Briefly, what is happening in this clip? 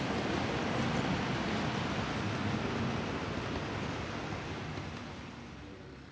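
N-scale model trains running on the layout: the steady rolling rattle of small wheels on track with a low motor hum.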